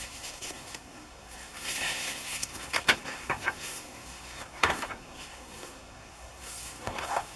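Paper pages of a handmade journal being turned and handled: soft rustles about one and a half seconds in and again near the end, with a few sharp crisp flicks of paper in between.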